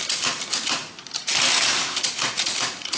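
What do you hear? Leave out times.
Olympia AE-8 electric adding machine with its case off, keys pressed while the mechanism runs through its cycles. Three single cycles come first.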